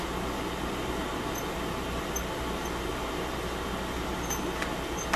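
Steady room hum and noise, like a fan or air conditioner running, with a sharp click at the very start and two faint ticks near the end.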